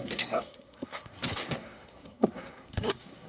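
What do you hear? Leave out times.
Window air conditioner chassis being slid out of its sheet-metal casing and lifted clear: a string of knocks and clunks with scraping and rubbing between them.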